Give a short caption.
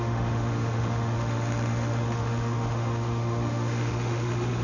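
KTM Duke 390's single-cylinder engine running through a Remus S-Flow slip-on exhaust with its silencer insert fitted, heard close to the muffler while riding.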